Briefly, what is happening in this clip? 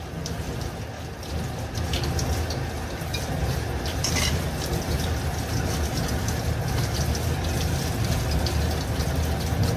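Tap water running onto spinach leaves in a perforated stainless steel colander over a steel sink, as the leaves are rinsed by hand.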